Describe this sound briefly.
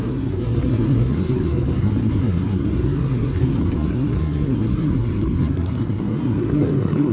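Suzuki SV650's V-twin engine running under way, with steady wind rush over the microphone.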